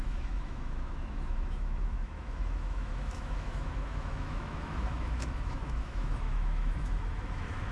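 Road traffic heard from a car moving slowly in city traffic: a steady low rumble of engines and tyres.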